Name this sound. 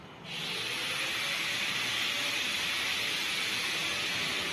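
hiss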